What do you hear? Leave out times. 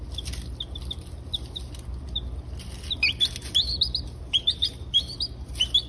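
Baby chicks peeping.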